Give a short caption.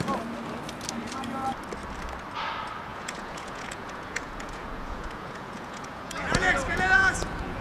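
Football training.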